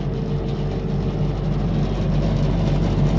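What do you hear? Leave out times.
Steady electrical hum of running machinery: a low drone with a buzzing overtone.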